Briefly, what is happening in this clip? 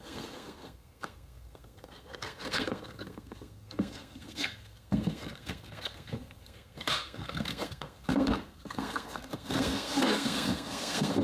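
Hands handling cardboard camera boxes and packaging: irregular rubbing, scraping and sliding, with sharp taps and knocks as the boxes are opened, moved and set down.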